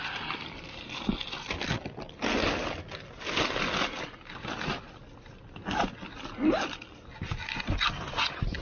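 Plastic and fabric grocery bags rustling and crinkling as they are handled and set down on a car's back seat, with soft knocks and a few short squeaks.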